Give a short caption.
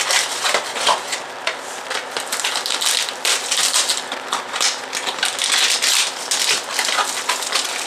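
Clear plastic shrink wrap being torn off a sealed box of baseball cards and crumpled in the hands: a stream of irregular crinkles and crackles with small taps as the box and its wrapped packs are handled.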